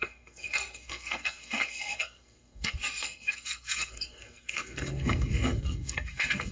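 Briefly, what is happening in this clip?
Metal inducer motor housing being handled and worked into place inside a furnace cabinet.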